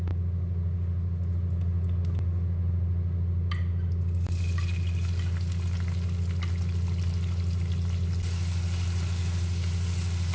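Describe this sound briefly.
Chopped onions sizzling in hot oil in a pot as they are stirred with a wooden spoon.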